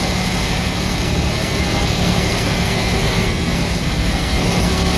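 Leyland National 2 bus's diesel engine idling steadily, heard from inside the passenger saloon.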